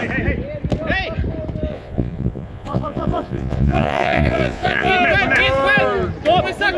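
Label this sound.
football match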